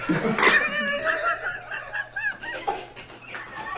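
A man laughing out loud, the laughter gradually trailing off.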